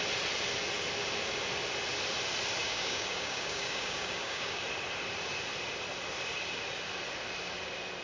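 Boeing 777 jet engines running as the airliner rolls down the runway: a steady rushing noise with a faint high whine, slowly fading.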